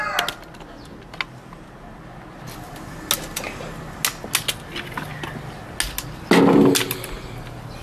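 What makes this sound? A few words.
rooster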